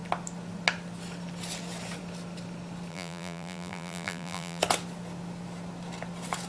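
Pen drawing lines on notebook paper: faint scratching strokes with several sharp clicks and taps, the loudest a quick double click about five seconds in, over a steady low hum.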